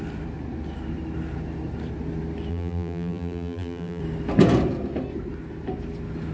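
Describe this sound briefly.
Steady low hum from a standing passenger train at the platform, with knocks and thuds of someone boarding through the carriage doors.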